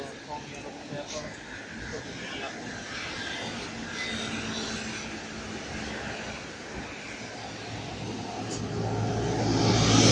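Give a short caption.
Road traffic on a city street, with a large vehicle passing close by.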